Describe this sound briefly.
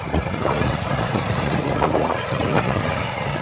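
Power weeder's small engine running steadily under load as its rotary tines churn through grassy soil.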